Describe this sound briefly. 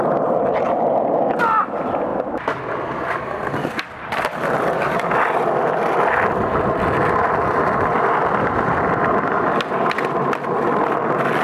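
Skateboard wheels rolling steadily over smooth paving, with scattered sharp clicks and knocks from the board.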